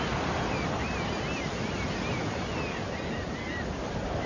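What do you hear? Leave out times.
Sea surf: waves washing ashore continuously.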